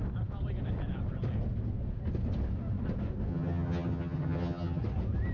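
Steel roller coaster train running along its track, its wheels clattering and rattling over the rails, with wind buffeting the on-ride microphone in a heavy low rumble. A brief rising-then-falling squeal sounds about five seconds in.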